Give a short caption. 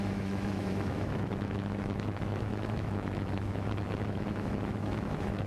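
DJI Phantom 2 quadcopter's motors and propellers buzzing at a steady pitch, heard through its onboard GoPro, with wind noise on the microphone.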